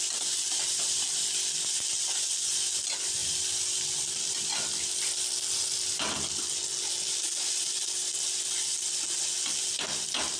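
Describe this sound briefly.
Chopped onions and tomatoes sizzling as they fry in oil in a pan, with a spatula scraping and knocking against the pan now and then as the spiced masala is stirred.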